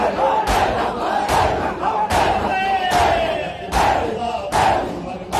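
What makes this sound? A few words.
chest beating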